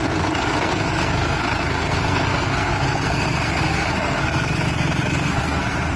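Mahindra Yuvo 575 DI 4WD tractor's four-cylinder diesel engine running steadily as the tractor drives along the road.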